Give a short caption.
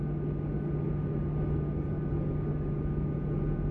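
Steady cabin hum inside a Boeing 737-800 during pushback.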